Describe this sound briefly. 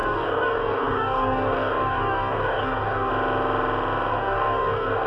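Simulated drone of four Rolls-Royce Merlin V12 aero engines running together, as heard from an Avro Lancaster's cockpit, built from engine-sound recordings played through loudspeakers. A fan heater's rush is mixed in to stand in for propeller noise. The drone holds steady and unchanging.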